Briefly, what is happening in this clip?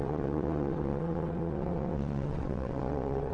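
Toyota GR Yaris's turbocharged 1.6-litre three-cylinder engine, heard from inside the cabin under hard acceleration on track. Its pitch climbs steadily through each gear and drops sharply at each upshift, several times over.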